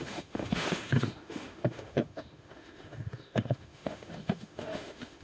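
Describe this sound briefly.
Screwdriver turning the half-turn fasteners on a Fiat Ducato's rubber-matted cab floor panel: irregular clicks, knocks and scrapes of metal in the fasteners and on the panel.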